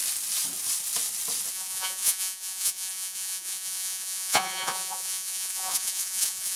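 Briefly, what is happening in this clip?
Egg fried rice sizzling in a frying pan, stirred and turned with a slotted spatula that scrapes and taps against the pan at irregular intervals over a steady hiss.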